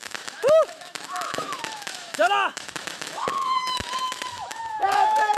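Fireworks crackling with many sharp pops while sparks shower down, with two short shouts from the people around. From about three and a half seconds in, a long whistling tone sounds and slowly falls in pitch.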